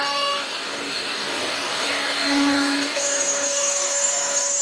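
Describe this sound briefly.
CNC aluminium profile machining centre milling aluminium profile.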